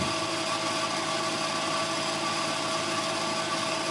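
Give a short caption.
Steady mechanical running of a home-movie film projector.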